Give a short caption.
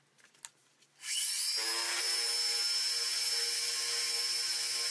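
Milling machine spindle spinning up with a rising whine and running steadily as an end mill cuts the ratchet pin slots in a part held in a dividing-head chuck.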